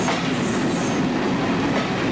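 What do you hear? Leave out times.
Passenger coaches running past at speed: a steady rumble of wheels on the track, with irregular clicks as the wheels cross rail joints and a few brief high squeals from the wheels.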